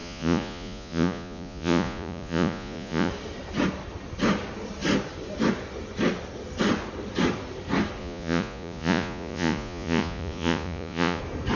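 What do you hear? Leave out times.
Steam locomotive working hard as it pulls its train away.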